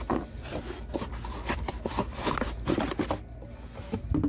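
Cardboard box being closed by hand, its flaps folded and pressed shut with an alternator inside, giving irregular knocks and rustles of cardboard.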